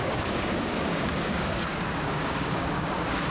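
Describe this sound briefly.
Small sea waves washing steadily onto a sandy beach, with wind rumbling on the microphone.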